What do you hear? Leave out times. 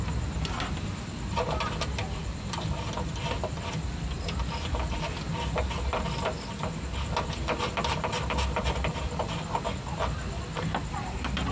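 Scattered small clicks and taps of bare speaker wire being handled and fitted into the speaker terminals on the back of an amplifier, over a steady low background rumble.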